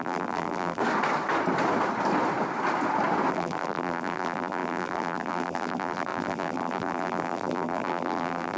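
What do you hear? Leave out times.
Heavy hailstorm: hailstones pelting the pavement and parked cars in a dense, steady clatter of countless small impacts, mixed with rain.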